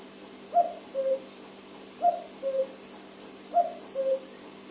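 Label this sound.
cuckoo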